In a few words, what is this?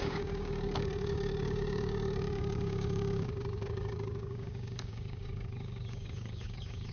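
outboard motor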